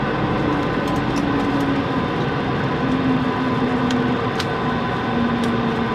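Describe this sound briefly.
Cabin noise inside an Airbus A220-300 taxiing after landing: a steady rush of engine noise from its Pratt & Whitney PW1500G geared turbofans, with a few held tones.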